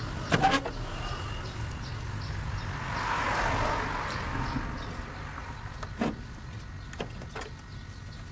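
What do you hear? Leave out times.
An engine runs throughout with a steady low rumble.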